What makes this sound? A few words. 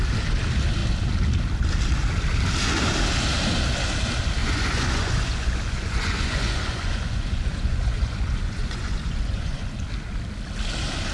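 waves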